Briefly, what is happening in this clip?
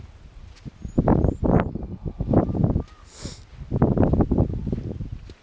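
Small birds chirping in short, high runs again and again, over irregular low rumbling bursts of noise on the microphone from wind or movement while walking.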